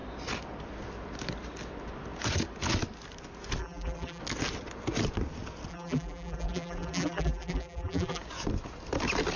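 Packing tape on a cardboard box being slit with scissors and the cardboard flaps handled: a run of irregular scrapes, rustles and taps.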